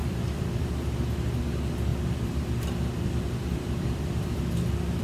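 Steady low machine-like hum with several steady pitched tones under a faint hiss. A few faint clicks, and one short sharp sound just before the end.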